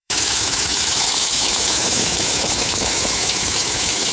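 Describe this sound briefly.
Water spray striking the leaves of a shrub.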